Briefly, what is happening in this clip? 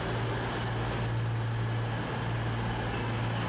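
CrossCountry Voyager diesel multiple unit's underfloor diesel engines running with a steady low hum as the train draws in and stands at the platform.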